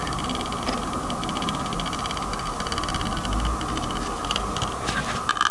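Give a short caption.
Fine scenic scatter (tile grout and earth blend) being sprinkled onto a model canal bed.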